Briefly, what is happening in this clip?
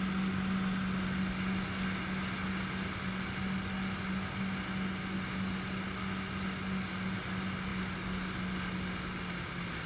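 Jet ski engine running at a steady pitch over the wash of water.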